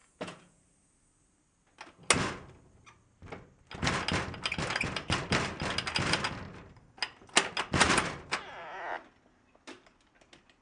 Sound effects > Objects / House appliances
Creaking glass door opening and closing, Door being rattled aggressively. Recorded with a ZOOM H6 and a Sennheiser MKE 600 Shotgun Microphone. Go Create!!!